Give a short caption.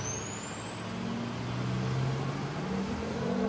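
Built 6.0 Powerstroke V8 turbo diesel with a 10-blade KC turbo accelerating hard. The turbo whistle climbs steadily to a very high pitch over the engine's slowly rising note and exhaust roar, the jet-like turbo sound.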